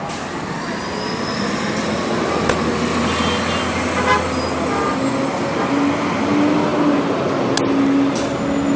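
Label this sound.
street traffic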